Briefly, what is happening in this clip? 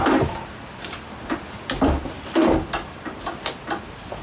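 Clicks and knocks of a chainsaw and a scrench tool being handled on a workbench.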